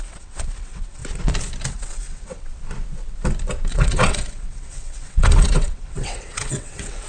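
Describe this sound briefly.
Clunks and knocks of a 50 cc 139FMB pit bike engine's crankcase halves being worked apart by hand, the engine and its parts shifting against the stand. A few scattered knocks.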